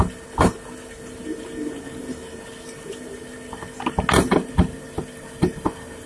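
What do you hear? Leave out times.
Irregular metal clicks and knocks from handling the Yamaha RX King's cylinder head as it is pressed and seated on the finned cylinder.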